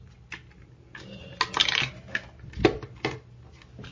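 Hard plastic clicking and knocking as the guards, case and stand of a Gillette Fusion ProGlide Styler are handled and fitted together: scattered short clicks, a quick cluster a little past halfway, and the sharpest knock just before the end.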